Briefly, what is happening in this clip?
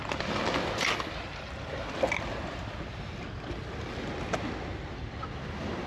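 Steady rush of wind and sea surf on a pebble shore, with a few short clicks and knocks.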